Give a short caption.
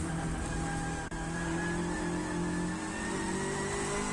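Racing saloon car's engine heard from inside the cockpit.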